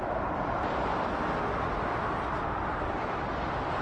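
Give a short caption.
Steady motorway traffic: lorries and cars passing at speed, a continuous mix of tyre noise and engines.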